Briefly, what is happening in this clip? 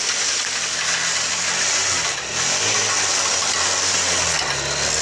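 Apache 4x4 quad bike engine revving up and falling back again and again as it is driven through deep snow, with a steady hiss underneath.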